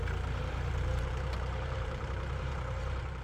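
Farm tractor's diesel engine running steadily as it pulls a disc plough through the field, fading out near the end.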